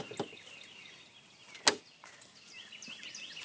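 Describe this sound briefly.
A nylon knife sheath being handled and folded on a table: light knocks and rustling.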